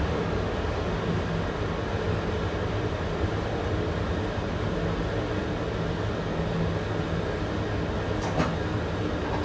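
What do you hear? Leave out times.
Passenger train running, heard from inside the driver's cab: a steady rumble and hum with a few sharp clicks along the way. The sound eases off slowly as the train slows on its approach to a station.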